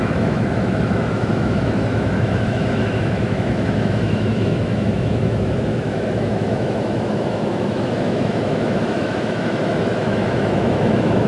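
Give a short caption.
John Deere 9650 STS combine harvesting corn.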